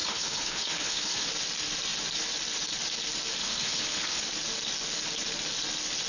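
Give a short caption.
Red snapper fillet sizzling skin-side down in hot oil in a nonstick frying pan, a steady hiss as the skin crisps.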